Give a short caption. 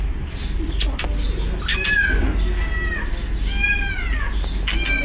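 Feral kitten crying: about four high meows, each falling in pitch, with a few short sharp clicks between them.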